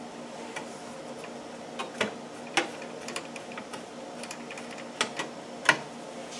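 Sharp, irregular clicks and taps of a screwdriver and small screws against the metal PC case and motherboard as the motherboard screws go in, about nine in all, the loudest about five and a half seconds in. A steady low hum runs underneath.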